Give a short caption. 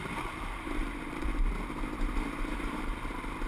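Kawasaki KX500 two-stroke single-cylinder dirt bike engine running steadily under way on a gravel trail, with occasional short low thumps.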